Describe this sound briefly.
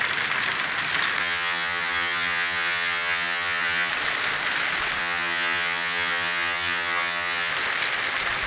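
Hailstorm: hail falling on stone paving and ground, a steady, dense hiss of countless small impacts that does not let up.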